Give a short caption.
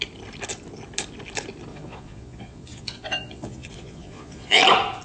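A person chewing and slurping noodles, with faint wet mouth clicks and smacks.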